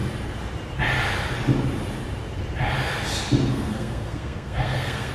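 A man breathing hard in time with lat pulldown reps on a cable weight machine. A loud rush of breath comes about every two seconds, each followed by a short low thud.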